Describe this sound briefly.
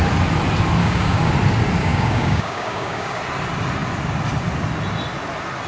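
Steady low rumble of street traffic, with a few faint clicks.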